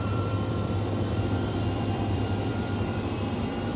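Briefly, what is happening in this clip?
Heavy diesel engine of road-building machinery running steadily.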